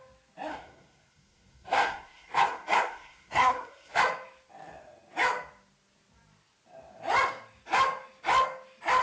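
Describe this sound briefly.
Jack Russell terrier barking repeatedly at a lit jack-o'-lantern.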